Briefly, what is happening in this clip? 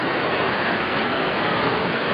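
Whitewater rapids: a big river rushing and churning over rocks, a dense, steady water noise with no letup.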